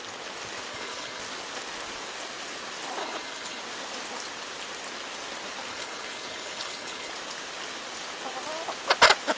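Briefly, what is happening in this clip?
Chickens clucking in short bursts as they crowd and peck at a corncob held out by hand.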